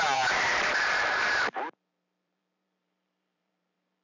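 A voice coming over a CB radio, buried in heavy static, cuts off abruptly about two seconds in. After that there is near silence with a faint steady hum.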